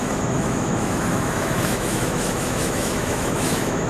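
Cloth duster rubbing across a chalkboard in repeated strokes, wiping chalk writing off.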